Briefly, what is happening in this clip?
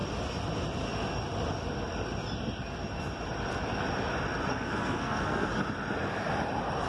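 Freight cars rolling slowly under the bridge: a steady rumbling rush of steel wheels on rail, with wind on the microphone.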